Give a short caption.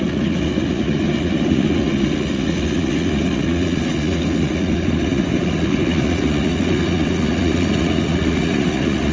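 Diesel engine of a Kubota combine harvester running steadily at a constant speed, a continuous loud mechanical drone.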